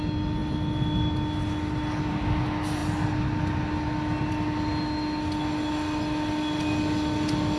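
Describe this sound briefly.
A large engine or machine running steadily: a constant droning hum over a low rumble, with faint higher whining tones drifting in and out.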